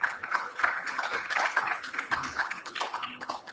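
Audience applauding, a patter of many hand claps that dies away near the end.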